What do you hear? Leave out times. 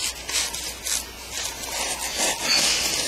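A utility knife slitting packing tape and scraping along a cardboard shipping box: several short scratchy strokes.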